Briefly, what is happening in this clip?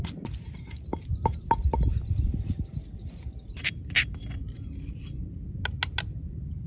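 Wooden pestle pounding garlic in a stone mortar.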